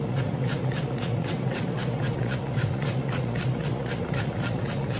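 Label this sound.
spray bottle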